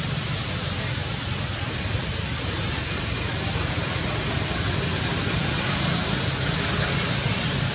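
Steady forest ambience: a constant high-pitched insect drone over a low rumble, with no distinct events.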